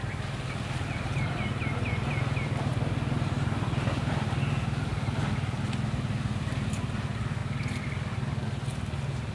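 A steady low hum like a distant engine, with a quick run of about seven high chirps about a second in.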